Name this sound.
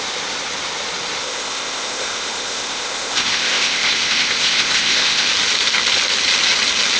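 waterfall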